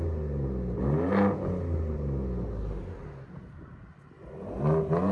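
2021 Ford F-150's 3.5L EcoBoost twin-turbo V6 revved through an X-pipe and straight-pipe dual exhaust: quick blips at the start and about a second in, each falling back to idle. It quietens briefly, then comes a double rev near the end.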